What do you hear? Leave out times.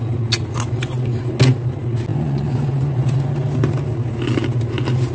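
Steady low hum of a freezer running, with scattered short crunches and scrapes of freezer frost now and then.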